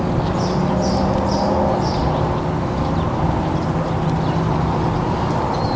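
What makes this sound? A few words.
footsteps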